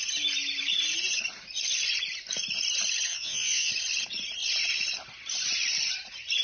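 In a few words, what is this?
budgie chicks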